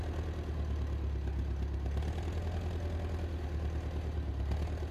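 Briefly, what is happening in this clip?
Massey Ferguson 50HX backhoe loader's diesel engine running steadily with a deep low hum as the machine drives forward along a trench, growing slightly louder as it comes close.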